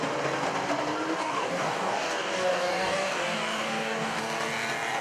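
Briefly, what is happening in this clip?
Several unlimited banger race cars' engines revving together, a mix of engine notes rising and falling at once.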